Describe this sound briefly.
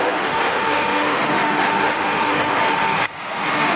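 Machinery of a sheet-steel straightening and cut-to-length plant running steadily, a continuous whine over a loud noisy hum.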